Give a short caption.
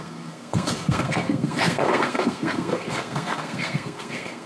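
Small puppy vocalising while she plays with her Kong toy, in three bursts.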